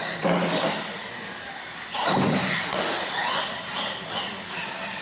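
Radio-controlled monster truck driving on a concrete floor, its motor and tyres surging loudly about half a second in and again a little after two seconds.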